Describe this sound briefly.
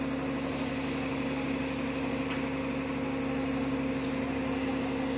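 Crane engine running steadily with an even hum.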